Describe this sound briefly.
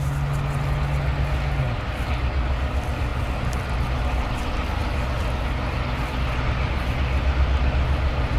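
Diesel-electric locomotives' engines running at a distance, a low rumbling drone that grows steadily louder as they work, with exhaust smoke rising.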